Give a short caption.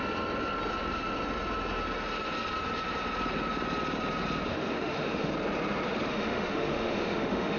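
Four Westland Gazelle helicopters flying past in formation: a steady high turbine and fenestron tail-rotor whine over rotor noise.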